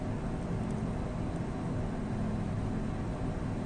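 A machine running steadily: a constant low hum under an even hiss.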